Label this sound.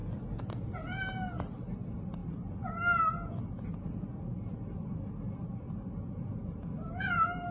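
cat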